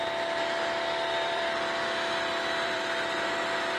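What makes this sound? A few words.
pressure washer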